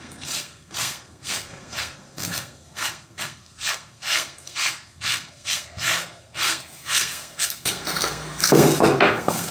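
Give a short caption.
Rusty metal camera housing being handled and worked apart on concrete.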